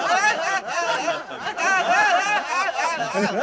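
Several people laughing together, many overlapping voices in quick repeated 'ha-ha' pulses.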